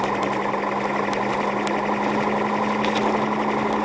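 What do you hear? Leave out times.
Car driving on a snow-covered road, heard from inside the cabin: a steady engine hum with scattered light ticks and clicks throughout.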